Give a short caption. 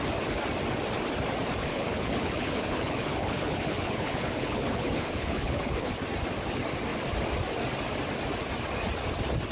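Heavy downpour of rain: a steady, dense rushing hiss, with a few brief low bumps.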